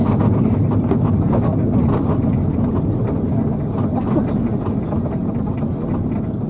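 Cabin noise of an Airbus A330-300 rolling out on the runway just after landing: a steady low rumble from the engines and wheels, easing off slowly as the aircraft slows. The recording is loud and distorted.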